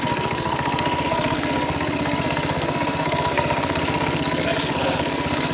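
Craftsman riding lawn mower's engine running steadily under way, a fast, even firing pulse with a thin steady high whine over it.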